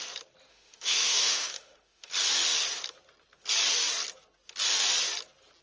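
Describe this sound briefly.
Brother KH260 chunky knitting machine carriage pushed back and forth across the needle bed, knitting plain rows with the carriage set to normal knitting.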